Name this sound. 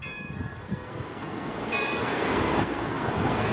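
clock bell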